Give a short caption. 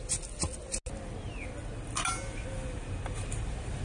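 Knife chopping onion in an enamel plate.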